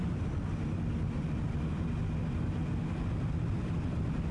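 Motorcycle engine running steadily while riding along at a constant pitch, with the rush of air and road noise mixed in.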